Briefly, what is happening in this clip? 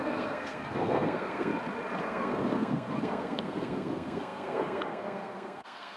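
Gusty wind on the microphone outdoors, with a car going by on the road.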